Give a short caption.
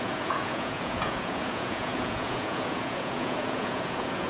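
Steady rushing hiss of background noise, with a few faint scrapes and taps of a silicone spatula in a glass bowl as thick chocolate khoya dough is worked.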